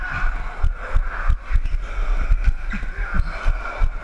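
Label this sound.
footsteps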